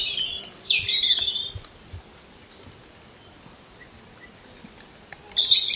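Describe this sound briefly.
Small birds chirping in three bursts of high-pitched calls with quiet gaps between them. The first burst is mixed with sharp clicks.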